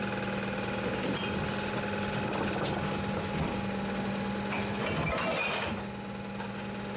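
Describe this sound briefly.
Natural-gas engine of an Autocar ACX garbage truck with a Labrie Expert 2000 side-load body, held at a steady raised speed in two long spells, as when running the body's hydraulics. Between the spells, recycling clatters as a cart is tipped into the hopper. Short air hisses are heard.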